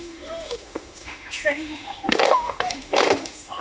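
Indistinct chatter of young children's voices, in short scattered bits, with two louder calls a little after halfway.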